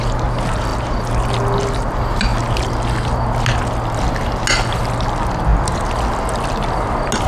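Metal spoon stirring a wet chopped vegetable salad in a white ceramic bowl, with four sharp clinks of the spoon against the bowl.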